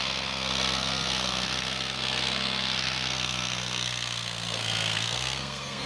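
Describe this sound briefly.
Ghazi tractor's diesel engine running steadily while hauling a heavily loaded trolley.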